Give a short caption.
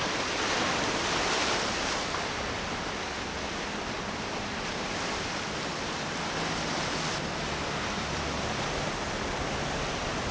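Express cruiser running at speed through choppy inlet water: a steady rush of hull wash and breaking wake with a faint engine drone. Wind buffets the microphone.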